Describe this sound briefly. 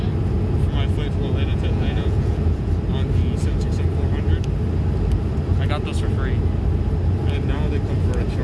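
Steady in-flight cabin noise of an Airbus A220-100, the low rumble of its engines and the airflow around the fuselage, with people's voices murmuring through it. Foil snack packets crinkle now and then as they are handled on the tray table.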